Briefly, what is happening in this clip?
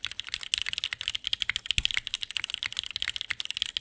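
Typing on a KFE custom keyboard with NovelKeys Cream linear switches lubed with 205g0, a polycarbonate plate and GMK keycaps: a fast, steady run of keystrokes.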